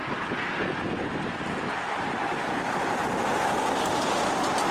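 Steam-hauled passenger train running along the track and away, a steady rushing noise from the carriages' wheels and the working locomotive.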